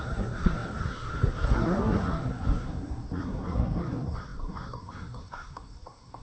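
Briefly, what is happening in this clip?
Harsh, crow-like bird calls: a wavering stretch of caws.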